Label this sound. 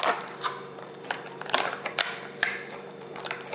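plastic bottle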